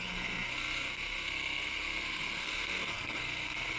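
Racing ATV (quad) engines running, their pitch shifting as they are revved, over a steady hiss.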